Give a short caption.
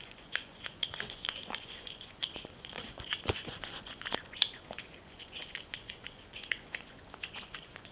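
Cat eating from a bowl.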